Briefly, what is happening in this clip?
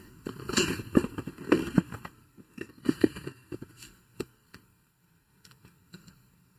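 Paintbrush working acrylic paint onto a painting board.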